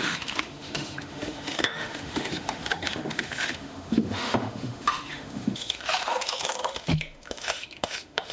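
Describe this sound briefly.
A wooden spatula scraping and tapping in a glass bowl as dry ingredients are mixed and liquid is stirred in.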